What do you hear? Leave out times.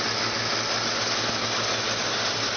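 New Holland tractor and Krone BiG Pack large square baler running steadily while baling straw, a continuous engine and machinery drone.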